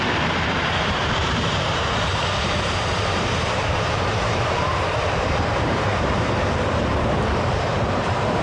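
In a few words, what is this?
jet engine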